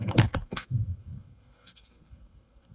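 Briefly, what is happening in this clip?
Handling noise as the handheld camera is swung around.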